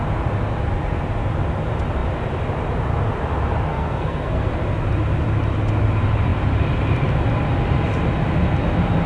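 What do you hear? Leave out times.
Boeing 767-300 airliner's twin jet engines running as it rolls out on the runway after landing.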